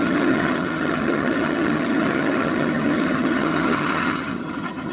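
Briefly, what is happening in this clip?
Gas blowtorch flame burning with a steady rushing sound while it heats a brass valve body for silver soldering.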